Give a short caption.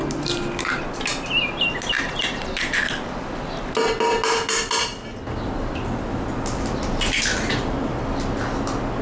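Eggs being cracked on the rim of a stainless steel bowl: scattered sharp taps and shell cracks.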